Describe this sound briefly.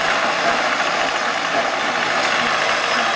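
A tractor engine running steadily while a low-pressure pick-up hay baler works behind it, growing gradually louder.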